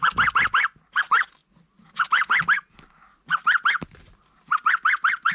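Young domestic goose (a gosling) peeping in quick runs of three to six rising calls, five runs with short pauses between.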